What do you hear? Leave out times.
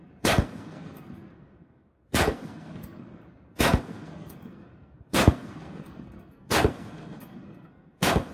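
Brownells XBRN16E1 retro AR-15-pattern rifle in 5.56 NATO fired semi-automatically.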